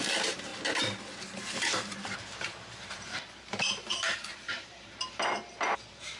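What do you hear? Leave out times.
A metal spoon scrapes and clinks against a ceramic bowl, in irregular knocks, while scooping out papaya flesh.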